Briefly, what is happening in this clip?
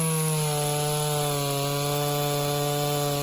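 Mildly ported Homelite Super XL Auto two-stroke chainsaw with a bow bar cutting through a log under load, its pitch dipping now and then as the bar bites.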